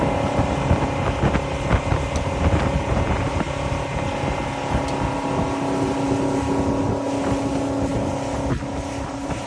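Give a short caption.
Motorboat engine running at a steady cruising speed, a constant hum under the rush of water past the hull, with wind buffeting the microphone.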